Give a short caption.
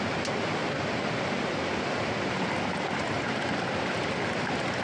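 Steady rushing of a mountain stream.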